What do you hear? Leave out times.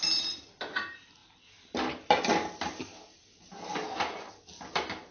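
Pressure cooker and its metal lid clattering as the lid is set on and closed.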